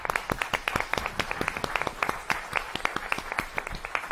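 Audience applauding: many people clapping at the close of a talk, starting at once and holding steady, thinning out near the end.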